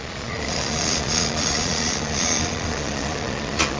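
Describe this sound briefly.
Hose-fed industrial steam iron pressed onto a suit jacket's hem to fuse the adhesive interfacing: stretches of hissing and fabric rustle over a steady low hum.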